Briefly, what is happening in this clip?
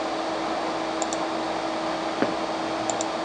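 Room tone: a steady hum over a faint hiss, with a few faint, scattered clicks from someone operating a computer.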